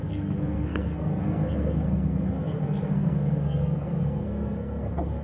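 A steady low engine hum, with faint short high chirps scattered through it about once a second.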